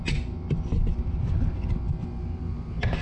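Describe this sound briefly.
Irregular clicks, knocks and rustling as a handheld camera is moved about and set down, over a steady low hum.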